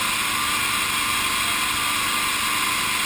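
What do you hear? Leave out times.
Steady low hiss of background noise.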